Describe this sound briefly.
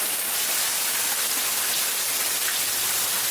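Steady rain falling on a street and lawn: an even hiss of many small drops.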